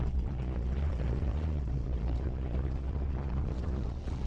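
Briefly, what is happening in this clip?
Small motorized fishing boat under way at sea: a steady low engine rumble mixed with wind buffeting the microphone.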